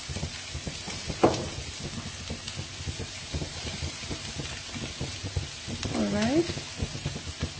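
Sliced mushrooms and capsicum frying in butter in a nonstick pan, sizzling steadily while a wooden spatula stirs and taps against the pan. One sharper knock comes about a second in.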